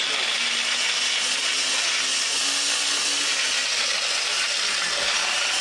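Countertop blender switching on and running steadily, its blades chopping a steak into pulp.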